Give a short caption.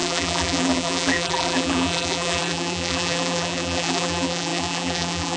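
Motorboat engine running steadily at towing speed, heard from on board, over the rush of the boat's wake and spray.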